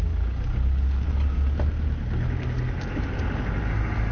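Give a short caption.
Land Rover 4x4 driving over a rough dirt road, heard from inside the cab: a loud, steady low rumble of engine and tyres, with a few sharp knocks and rattles.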